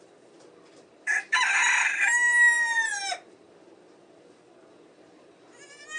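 Rooster crowing loudly once, about one and a half seconds in, ending in a long drawn-out note. A shorter, quieter animal call follows about five and a half seconds in.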